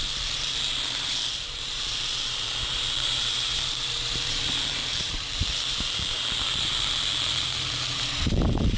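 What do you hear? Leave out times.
Small electric remote-control helicopter in flight: its motor and rotor blades give a steady high whine and buzz, the pitch wavering a little as it moves around.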